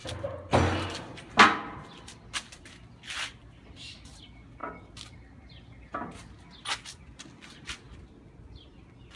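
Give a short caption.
Birds chirping, with scattered knocks and clanks.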